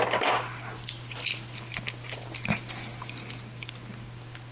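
Small plastic board-game miniatures clicking against each other and the plastic tray as a hand picks a handful out of the box, in a few scattered light clicks.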